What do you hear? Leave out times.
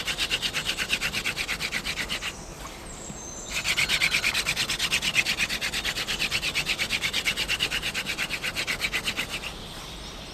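Wooden hand-drill spindle spun back and forth between the palms, its tip rubbing in the notch of a fireboard to make a fire by friction.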